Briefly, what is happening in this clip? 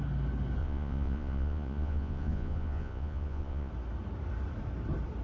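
Interior running sound of a JR E217-series EMU motor car: a steady low rumble of wheels on rails with faint motor tones.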